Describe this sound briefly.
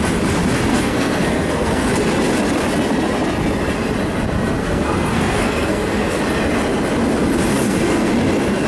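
Freight cars of a long mixed train (tank cars, autoracks, covered hoppers) rolling steadily past close by: a loud continuous rumble of wheels on rail with repeated clickety-clack from the wheels crossing rail joints.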